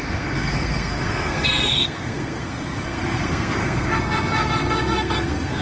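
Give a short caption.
Heavy stop-and-go road traffic: a steady low rumble of car, bus and motorcycle engines with horns honking again and again, sometimes several at once.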